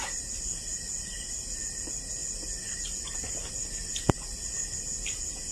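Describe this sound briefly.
Steady high-pitched insect trilling, like a cricket chorus, with faint soft clicks and smacks of people eating rice and fish with their hands.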